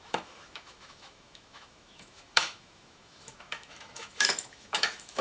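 A few separate light metallic clicks and clinks of hands handling the alternator's wiring and a small socket and nut in a truck's engine bay, with one sharper knock a little before the middle and three more clicks close together near the end.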